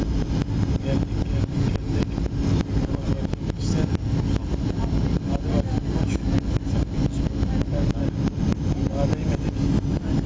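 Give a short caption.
Steady rumble of an airliner's engines and rushing air heard inside the passenger cabin, with a steady hum underneath, through the final approach and onto the runway.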